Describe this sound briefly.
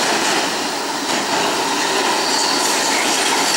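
London Underground train running into the platform and braking to a stop, with wheels squealing on the rails.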